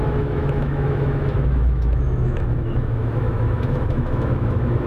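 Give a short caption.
A 2012 Volkswagen Golf R's turbocharged 2.0-litre four-cylinder heard from inside the cabin while driving. Its engine note rises and falls with throttle and speed over steady road and tyre noise, with a few short low thumps.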